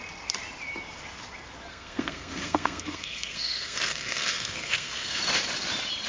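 Leafy plants rustling, with a few sharp stem snaps, as wild greens are picked by hand. Birds chirp throughout. The rustling grows denser about halfway through.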